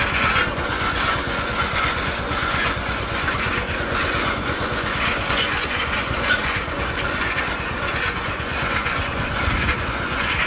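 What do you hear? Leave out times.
John Deere 630's two-cylinder engine running under load with a steady, even exhaust beat as it pulls a disk harrow. A rushing noise from the disk gangs cutting through the stubble runs over it.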